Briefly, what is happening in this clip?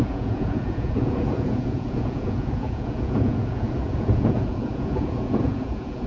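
Eidan 8000 series electric train running: a steady rumble of wheels on rail with scattered clicks.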